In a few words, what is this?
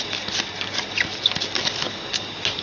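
foil wrapper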